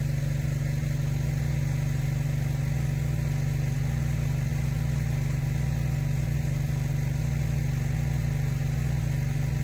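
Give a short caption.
Petrol pressure washer engine running steadily under load, with the hiss of the high-pressure spray striking the concrete path.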